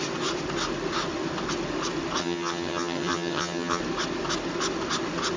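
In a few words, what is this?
blending stump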